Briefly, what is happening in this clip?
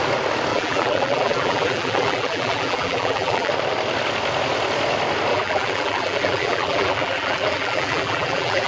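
Nord Noratlas's Hercules sleeve-valve radial engine running steadily at low power on the ground, one propeller turning while the other engine stands stopped.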